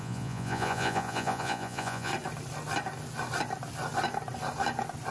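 Penne in Alfredo sauce sizzling in a hot stainless steel skillet as the pan is shaken and tossed on the gas range. From about a second in, the pasta and the pan scrape and clatter several times a second over a steady low hum.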